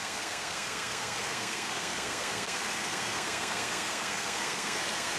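Steady rain falling, an even hiss; a rain that is not very heavy.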